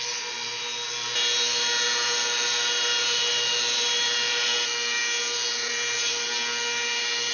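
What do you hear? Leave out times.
Factory machinery on a particleboard production line running steadily: a constant hum under a hiss.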